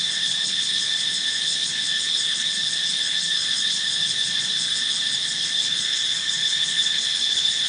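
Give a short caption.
Cicadas singing in a steady, unbroken high buzz that holds its pitch throughout.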